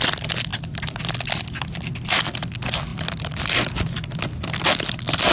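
Foil wrapper of a hockey trading-card pack being torn open and crinkled by hand: irregular crackling with several louder rips.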